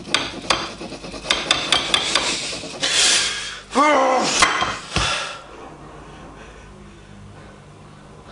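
A knife chopping at fried chicken on a plate: hard knocks of the blade, a quick run of strikes, a scrape, and the loudest single whack about four seconds in, followed by one more hit. After that only a low steady background remains.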